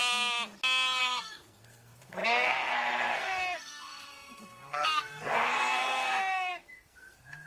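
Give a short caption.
Sheep bleating over and over.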